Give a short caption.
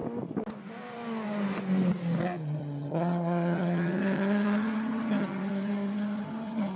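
Rally car engines revving hard as cars go through a stage, pitch climbing and dropping again several times with gear changes and lifts.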